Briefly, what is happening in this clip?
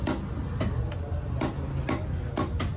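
Heavy knife chopping parrot fish into pieces on a wooden log block.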